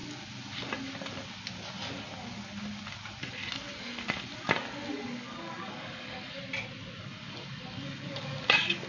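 Besan phulkis (gram-flour fritters) sizzling as they deep-fry in hot oil in a pan. A few sharp clicks of a metal slotted spoon against the pan come as they are turned and lifted out, the loudest near the end.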